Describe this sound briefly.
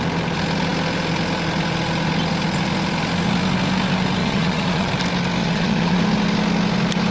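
Mecalac 12MSX wheeled excavator-loader's 60 kW diesel engine running steadily while its hydraulic arm and bucket move, the engine note shifting slightly in pitch a few times.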